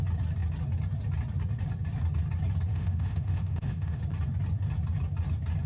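Chevrolet Caprice PPV's 6.0-litre V8 idling steadily. The engine is fitted with a Stage 3 blower cam and JBA headers.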